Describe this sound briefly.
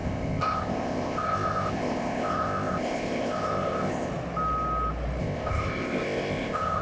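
Caterpillar 140M motor grader's diesel engine running under load.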